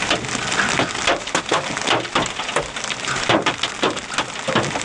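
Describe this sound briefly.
Hailstones pelting a vehicle's body and windshield: a dense, irregular patter of sharp cracks and knocks, some much louder than others.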